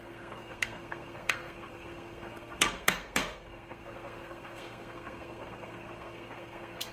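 A metal spatula stirring and scraping through thick sauce in an enamelled pot, clacking against the pot a few times, with a quick run of three sharp knocks about halfway through. A steady low hum runs underneath.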